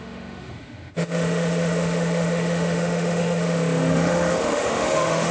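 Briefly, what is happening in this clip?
Turbocharged Hemi V8 of a 2800 hp Toyota Supra drag car idling steadily.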